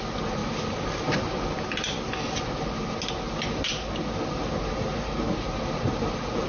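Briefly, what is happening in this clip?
Metal garlic press and knife clicking and scraping as garlic cloves are crushed and the pulp is scraped off into a glass bowl: a few short, sharp metallic clicks scattered over a steady background hum.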